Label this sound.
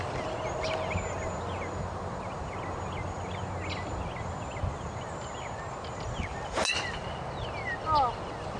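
golf club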